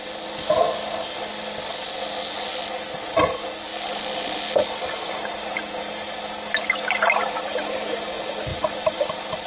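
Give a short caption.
Underwater sound close to a pod of bottlenose dolphins.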